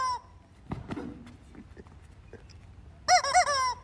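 Yellow rubber chicken squeeze toy squawking: a squeal tailing off at the very start, then a short burst of squawks about three seconds in. Each squawk is the signal for the players to jump.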